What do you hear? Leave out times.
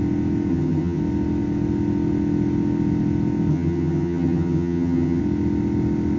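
Boeing 777-200's Pratt & Whitney PW4077 turbofans at climb thrust, heard inside the cabin: a loud, steady drone made of many steady tones over a low rush, the multi-tone buzzsaw of the engine fans.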